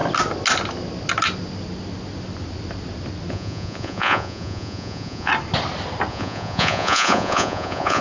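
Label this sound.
rifle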